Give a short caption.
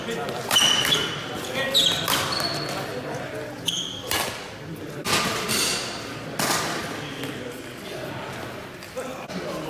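Badminton rackets striking a shuttlecock in a rally.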